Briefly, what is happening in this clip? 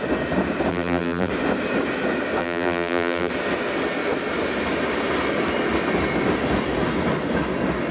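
Freight train tank cars rolling past, their steel wheels running on the rails in a loud, steady, unbroken noise, with faint high steady tones above it.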